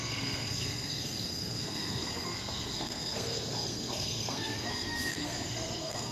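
Outdoor ambience: a steady background din with a constant high-pitched whine, and short scattered bird calls.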